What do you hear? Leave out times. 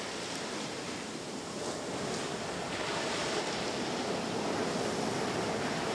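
Mediterranean surf breaking and washing up a pebble beach.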